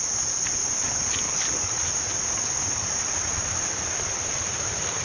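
Steady, high-pitched insect chorus droning without a break from the surrounding vegetation.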